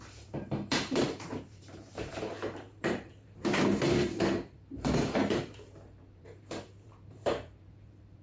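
An aluminium makeup case being set down, opened and rummaged through: irregular knocks and rustling, loudest about four seconds in, followed by two short sharp clicks less than a second apart.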